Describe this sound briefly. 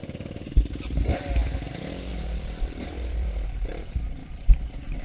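Enduro dirt bike's engine running at low trail speed with short revs, while the bike clatters over rocks.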